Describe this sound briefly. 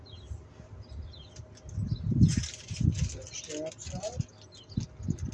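Hands handling small installation hardware and packaging: irregular clicks, light rattles and rustling.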